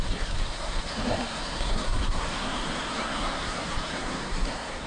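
Miniature passenger railway train running past close by, a low rumble of wheels rolling on the rails.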